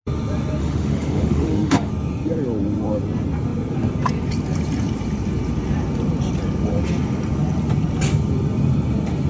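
Steady background noise with faint, indistinct voices, broken by a few sharp clicks about two, four and eight seconds in.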